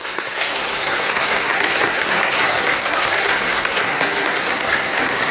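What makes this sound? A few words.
audience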